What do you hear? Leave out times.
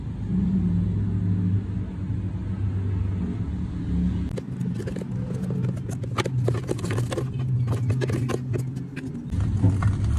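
A steady low hum runs throughout.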